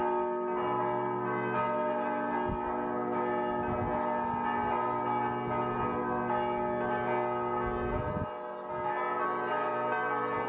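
Church bells ringing continuously, many bells sounding together in a festive peal.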